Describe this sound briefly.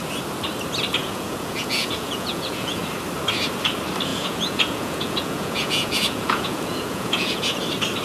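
Small feeder birds, mostly American goldfinches, chirping and twittering in short scattered bursts over a steady background hiss.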